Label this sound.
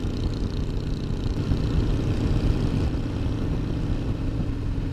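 motorcycle engine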